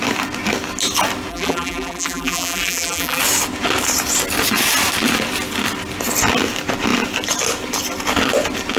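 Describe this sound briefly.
Crunching and chewing of hard, crushed coloured ice, many sharp crunches in quick succession, over a steady low hum.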